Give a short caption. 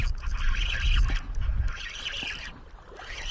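Gusty wind buffeting the microphone, rumbling in surges that come and go, with short hissing washes of small waves at the water's edge between gusts.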